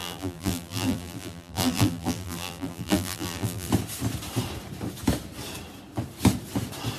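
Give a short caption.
Boxing gloves punching a duct-taped heavy bag, a steady stream of impacts in quick, irregular bunches. Sharp exhaled breaths come out with the punches.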